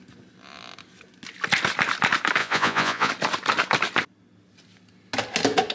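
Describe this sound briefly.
NutriBullet blender blending berries in several short pulses.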